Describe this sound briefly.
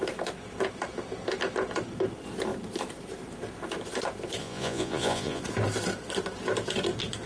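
Irregular clicks, taps and small scrapes of a screwdriver and fingers working at the back panel of a mid-1950s Admiral 5R37 table radio to get it off.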